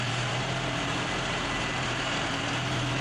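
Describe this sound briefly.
Tractor's diesel engine running steadily with a strong low hum.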